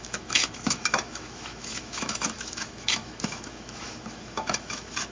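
Irregular metal clinks, taps and scrapes of a hand tool against the stainless steel band clamps of a rubber Fernco coupling on a 3-inch drain pipe, over a steady low hum.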